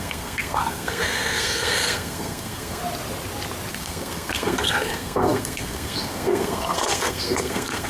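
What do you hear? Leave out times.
Close-up chewing and biting of fried fish with chili sambal.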